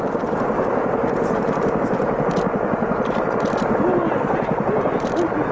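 A formation of military helicopters, tandem-rotor CH-47 Chinooks among them, flying past low together. It is a dense, steady beat of many rotors overlapping.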